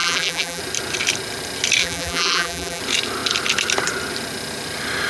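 Cartridges being pushed one at a time into a Walther P22's .22 LR magazine: a series of faint, irregular small metallic clicks.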